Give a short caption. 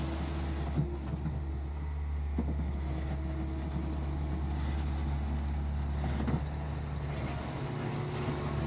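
Bobcat compact track loader's diesel engine running steadily as the machine grades loose gravel with its bucket, with a few sharp knocks.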